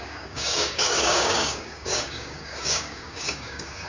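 A person slurping instant cup noodles: a long hissing slurp about a second in, followed by a few shorter slurps.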